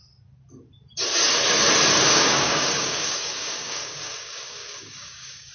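Carbonated Coca-Cola fizzing with a loud hiss that starts suddenly about a second in. It fades over a few seconds to a fainter fizz as the cola is poured from its bottle into a metal pot.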